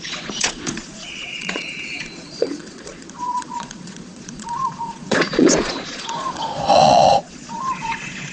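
Birds calling, with short whistled notes and one loud, harsh call about six and a half seconds in, plus a few sharp clicks.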